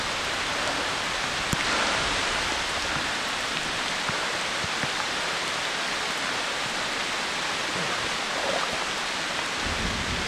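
Steady hiss of water with no pitch and no rhythm, and a single faint click about one and a half seconds in.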